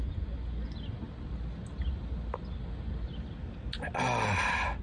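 A man sipping beer from a can, then letting out a short, falling 'aah' of satisfaction about four seconds in.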